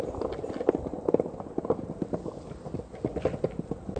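Skateboard wheels rolling over brick paving: a low rumble with a quick, uneven clatter of clicks as the wheels run across the joints between the bricks.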